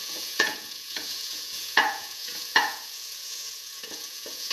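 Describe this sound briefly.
Chopped tomato and shallots sizzling in hot oil in a metal pan while being stirred, the utensil clicking and scraping against the pan again and again.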